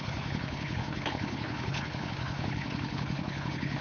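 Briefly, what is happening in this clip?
Kubota RT120 walking tractor's single-cylinder diesel engine running steadily under load as its cage wheels drag it through deep paddy mud.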